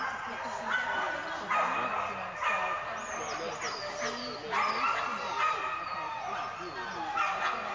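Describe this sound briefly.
Dog barking and yipping repeatedly, with people's voices underneath.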